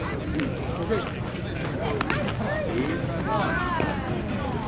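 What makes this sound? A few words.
voices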